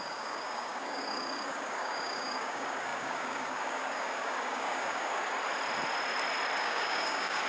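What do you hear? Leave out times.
Insects trilling steadily on a high, even pitch.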